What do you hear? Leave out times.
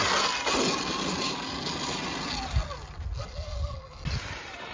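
Sur-Ron electric dirt bike's motor whining, its pitch rising and falling with the throttle, over wind rush and tyres on dirt.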